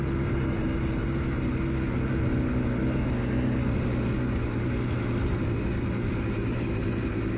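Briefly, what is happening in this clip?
Honda CR250R 250 cc two-stroke single-cylinder dirt bike engine running under way at steady revs.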